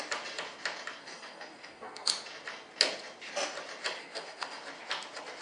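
A small hand tool scraping and picking along the edge of a mold, making irregular scratches and clicks, with two sharper clicks around the middle.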